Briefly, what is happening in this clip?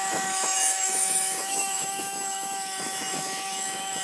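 Table saw running with a steady whine, its blade ripping bevels along pine and hardwood strips. The cutting passes come again and again as bursts of sawing noise over the motor's hum.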